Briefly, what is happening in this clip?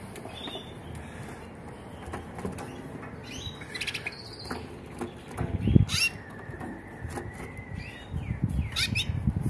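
Canaries giving short, scattered chirps and call notes.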